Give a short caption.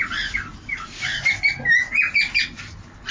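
Cockatiels chirping.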